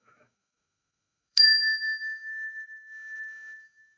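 A single struck bell tone rings out about one and a half seconds in and fades over the next two and a half seconds, its higher overtones dying away first. It is the signal that ends a moment of silent prayer.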